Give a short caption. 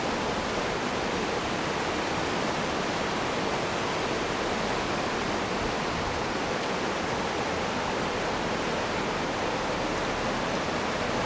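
The Hérault river in spate, rushing fast and turbulent over rocks and past the embankment walls: a steady, dense sound of rushing water.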